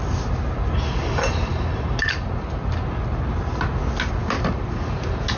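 Desk handling sounds of a paper planner and a pen-style tool: about five light clicks and taps, the sharpest about two seconds in, over a steady low room hum.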